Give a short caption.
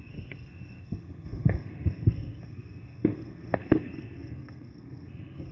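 Fireworks and firecrackers going off.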